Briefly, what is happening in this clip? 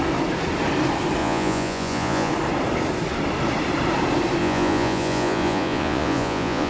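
Freight train of open-top wagons rolling through a level crossing.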